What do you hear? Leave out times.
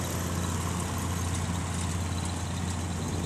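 Engines of the pressure-washing units and the air compressor running steadily at an even speed: a constant low drone with a hiss over it.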